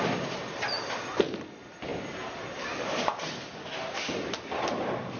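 Bowling alley din: bowling balls rolling on the lanes and clattering impacts of balls and pins, with a sharp knock about one and a half seconds in and further clatters near the middle and end.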